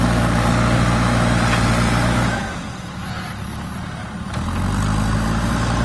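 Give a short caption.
JCB 3DX backhoe loader's diesel engine running steadily under load while it pushes soil with its front bucket.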